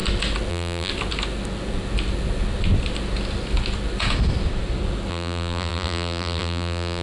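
Computer keyboard keystrokes typing a search query in short irregular runs, with one sharper keystroke about four seconds in and a few lighter ones later, over a steady low hum.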